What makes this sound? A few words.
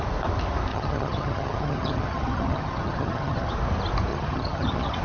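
golf putt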